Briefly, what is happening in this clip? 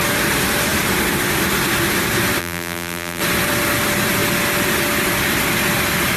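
PVC plastic granulating line running: steady, loud machinery noise from the extruder, strand pelletizer and feeders, a dense hiss with a few faint steady hum tones through it.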